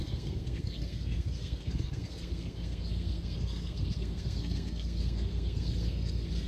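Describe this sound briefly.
Strong sandstorm wind buffeting the microphone in a steady low rumble, with many small birds chirping throughout.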